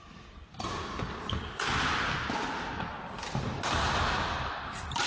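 Badminton rally: rackets striking the shuttlecock in several sharp smacks about a second apart, each ringing on in the echo of a large sports hall.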